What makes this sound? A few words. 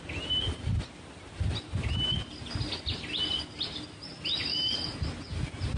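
bird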